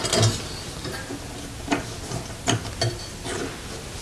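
A handful of faint, scattered clicks and taps of small parts being handled at the lower blade guide of a 1930s Craftsman bandsaw, as the guide dowel is worked out of the cast-iron guide.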